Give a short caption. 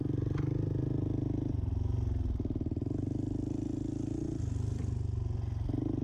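Off-road motorcycle engine heard close up from on the bike.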